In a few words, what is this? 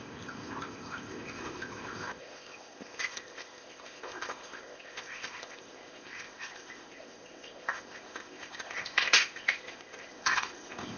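plastic mold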